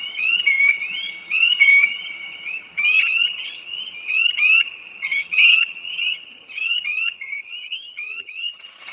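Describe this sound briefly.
Chorus of spring peepers calling.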